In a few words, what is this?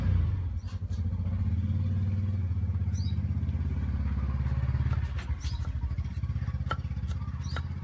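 knife chopping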